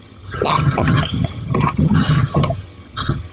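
Soft rustling and a few light clicks of a hand-held camera being moved about, after a short spoken "yeah".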